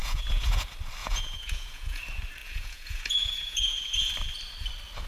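Footfalls of a referee running on a sports-hall floor, with the body-worn camera jostling: a dense run of low thuds. Sharp clicks of sticks and ball come through, and short high squeaks of shoes on the floor are heard through the middle of the stretch.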